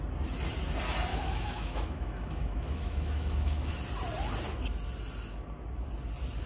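A child blowing air through a straw into a foil balloon in about three long puffs, each an airy hiss.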